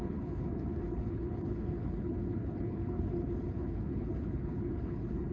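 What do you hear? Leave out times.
Airbus A220-300's Pratt & Whitney PW1500G geared turbofan engines at high thrust, heard inside the cabin.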